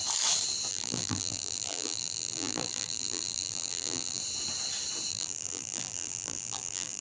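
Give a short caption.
A person eating crunchy food.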